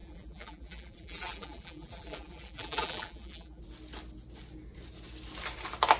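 Clear plastic bag crinkling and rustling in short, uneven bouts as it is handled and pulled open, with a sharper crackle about six seconds in.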